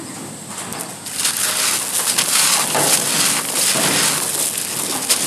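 Soft, gritty cement blocks crushed and crumbled by hand: a dense run of crunching and crackling as the grit breaks and falls, getting busier about a second in.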